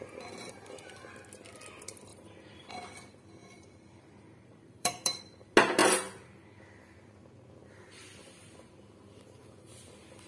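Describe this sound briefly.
Metal spoon stirring and scraping rajma gravy in a metal pan.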